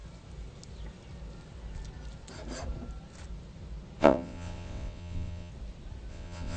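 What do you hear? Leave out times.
Large knife slicing through soft boiled pork and scraping on a wooden chopping board, in short strokes.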